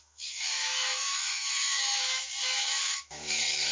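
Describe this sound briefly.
Electric bench grinder running with a brass wire wheel, a brass disc pressed against the spinning wheel to brush it clean.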